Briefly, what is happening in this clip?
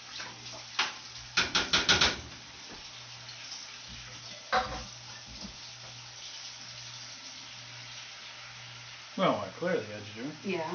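Clinks, knocks and scrapes of a metal utensil and a sauce jar on a pizza pan as pizza sauce is spread over the dough, coming in short clusters over a steady low hum and hiss.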